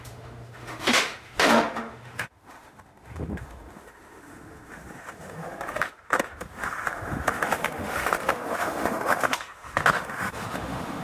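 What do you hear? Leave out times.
Skateboards rolling over concrete and asphalt with a steady wheel rumble, broken many times by the sharp pops of tails and the slaps and clacks of boards and wheels landing.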